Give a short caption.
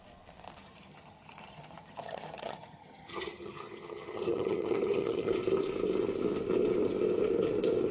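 Water poured from a kettle.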